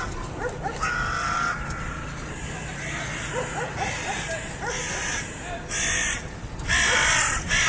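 Crows cawing over and over, harsh calls about every second. Near the end comes a single sharp crack, the shot of a Cometa Fenix 400 spring-piston air rifle.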